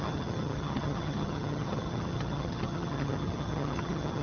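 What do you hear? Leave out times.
Voyager 2 Plasma Wave Subsystem recording played back as sound: a loud, dense rushing noise, heaviest in the low end.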